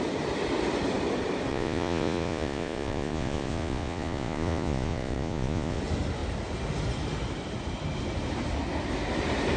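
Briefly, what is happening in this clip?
Freight train passing close by.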